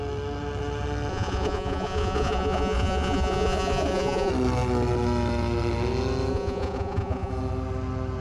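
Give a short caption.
Two DLE 30 two-stroke gas engines of a large RC twin-fuselage plane droning in flight.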